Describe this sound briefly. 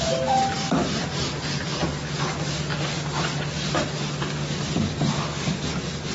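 Felt whiteboard duster rubbing across a whiteboard, faint, with a few soft knocks.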